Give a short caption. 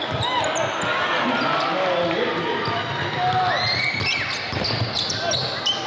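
Live basketball game sound in a gym: a ball bouncing on the hardwood court and a crowd talking and shouting.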